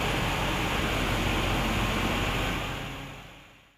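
Sub-level water cannon firing a high-pressure water jet (3,000 litres a minute at 10 bar) onto broken ore: a steady rushing hiss that fades out near the end.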